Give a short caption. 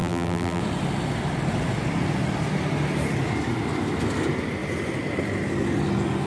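Diesel city buses running and passing in street traffic.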